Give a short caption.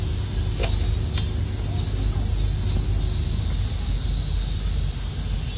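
Steady high-pitched insect chorus with a slow pulsing shimmer, over a low background rumble.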